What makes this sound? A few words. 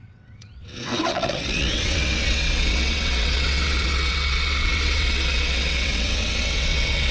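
car polisher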